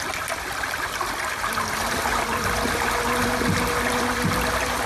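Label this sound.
bee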